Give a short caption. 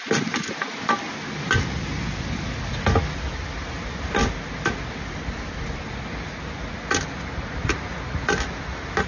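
Hooded crow pecking up food.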